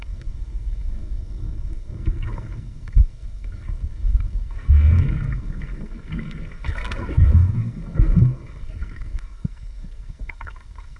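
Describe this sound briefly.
Water sloshing and splashing in a cave pool, with a steady low rumble and irregular splashes.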